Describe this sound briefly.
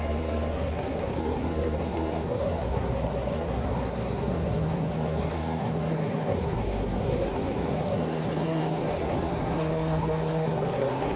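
Diesel engine of a steel sand barge running steadily as the barge pushes through a sluice gate, getting gradually louder as it comes close, over the rushing churn of water along the hull.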